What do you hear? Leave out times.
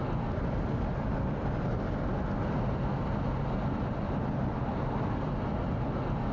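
Steady road noise of a moving car heard from inside the cabin: engine and tyres on the pavement, mostly a low rumble with no change in pace.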